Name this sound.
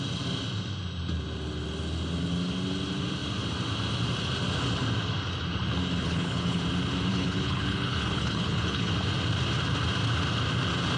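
car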